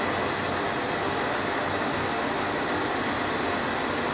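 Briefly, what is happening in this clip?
Nishitetsu 5000 series electric train running at speed, heard from inside the car: steady wheel-on-rail noise with a constant motor whine.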